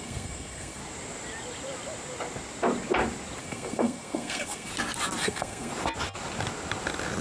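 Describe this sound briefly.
Insects droning steadily at a high pitch, with a few sharp knocks scattered through.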